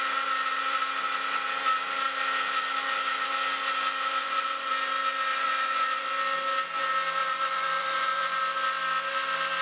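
Router spindle on a WorkBee CNC machine milling aluminium with a small end mill: a steady high whine over the hiss of the cut.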